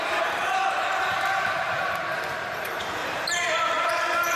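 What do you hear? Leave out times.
Basketball dribbling and bouncing on a hardwood gym floor during play, with indistinct shouts and talk from players and spectators echoing around a large hall.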